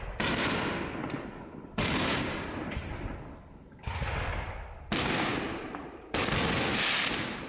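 Aerial firework shells bursting in a show, five loud booms about one to two seconds apart, each trailing away over a second or more before the next.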